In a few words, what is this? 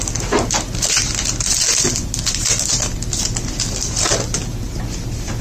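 foil wrapper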